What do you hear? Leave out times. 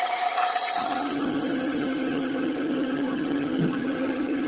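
A steady electric hum at one held pitch, like a small motor or fan running.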